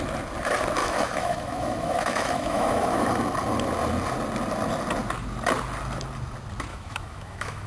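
Skateboard wheels rolling on asphalt, with sharp clacks of the board hitting the pavement several times, the loudest about five and a half seconds in.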